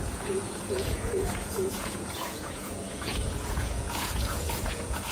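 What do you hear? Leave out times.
Footsteps on grass and dirt, walking at an even pace.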